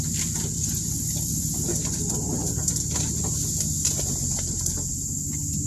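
Dodge Ram pickup engine running steadily at low speed, heard from inside the cab, with scattered small knocks and rustles as the truck creeps over the rough, grassy path. A steady high-pitched insect buzz runs behind it.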